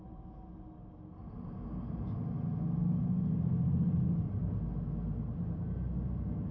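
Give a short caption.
Solaris Urbino 18 III articulated bus's DAF engine running steadily.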